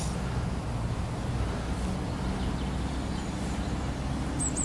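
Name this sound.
golf putt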